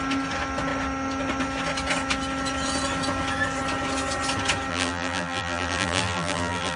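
250-ton hydraulic scrap metal baler running: the steady hum and whine of its electric motor and hydraulic pump, with scattered clicks and crackles throughout.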